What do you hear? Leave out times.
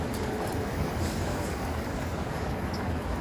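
Steady low wind rumble on a bike-mounted microphone, with road noise, while riding a pedal bike along a paved bike lane.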